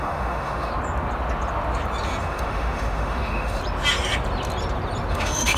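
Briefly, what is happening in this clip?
Small birds calling with short, scattered chirps over a steady background hiss.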